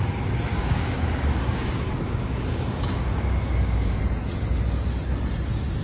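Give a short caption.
Street traffic ambience: a steady low rumble of road noise.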